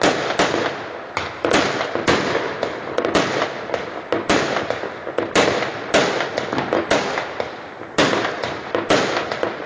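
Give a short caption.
Fireworks going off in quick succession.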